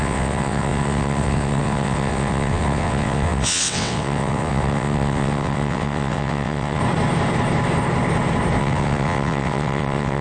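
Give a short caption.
Diesel locomotive running with a short freight train: a steady engine drone over low rail rumble, growing louder.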